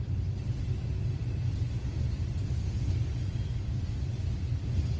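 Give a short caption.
Mixed freight train of tank cars and container cars rolling past at a distance: a steady low rumble.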